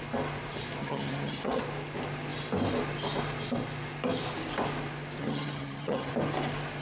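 A wooden spoon stirring chickpeas and chicken in a sizzling frying pan, with irregular knocks and scrapes of the spoon against the pan.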